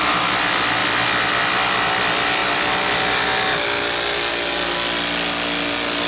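Two Makita cordless impact drivers, a 40 V and an 18 V model on their highest mode, hammering long screws into a timber beam at the same time: a loud, continuous impacting rattle with a motor whine. The whine shifts in pitch about three and a half seconds in, and the noise cuts off suddenly as the screws are driven home.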